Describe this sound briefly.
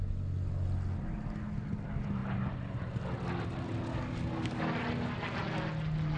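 Curtiss P-40E Kittyhawk's Allison V-1710 liquid-cooled V-12 piston engine running as the fighter rolls along the runway.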